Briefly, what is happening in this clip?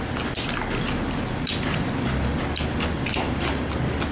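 Close-miked chewing and biting of spicy stir-fried pork and rice, with scattered clicks of wooden chopsticks on a plastic lunchbox tray over a steady low hum.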